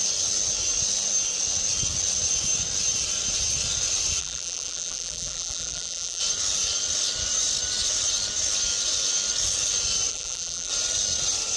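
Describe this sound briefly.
Cordless angle grinder with a diamond disc grinding down cement benching in a manhole, running at a high steady whine.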